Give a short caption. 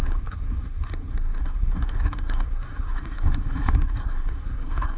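Suzuki Jimny driving on a dirt road: a steady low rumble with many short knocks and rattles throughout.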